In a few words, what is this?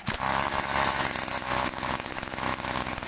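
brush cutter engine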